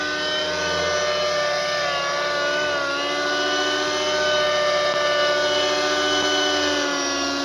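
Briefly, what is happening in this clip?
Helicopter flying past overhead, its engine whine and rotor running steadily.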